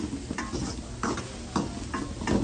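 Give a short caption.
Noodles with shrimp, onion and egg sizzling in a wok while a metal ladle stirs and scrapes through them, clacking against the wok again and again.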